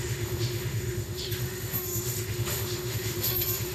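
A motor running steadily, a low hum with a constant tone held throughout, with a few faint crunches of green mango being chewed on top.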